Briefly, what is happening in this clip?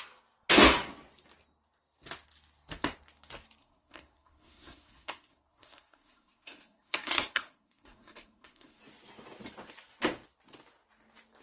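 Irregular knocks, clatter and rustling of debris and junk being handled, moved and dropped while a burnt-out building's interior is cleared out.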